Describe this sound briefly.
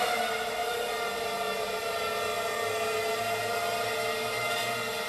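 A 250-size racing quadcopter's four Emax MT2204 2300KV brushless motors with Gemfan 5x3 three-blade props, whining steadily in flight. The pitch wavers up and down a little as the throttle changes.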